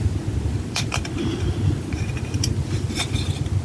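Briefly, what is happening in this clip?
Carving knife cutting small chips off a wooden figure by hand: a scatter of faint sharp clicks and short scrapes as the blade bites and slices, over a steady low hum.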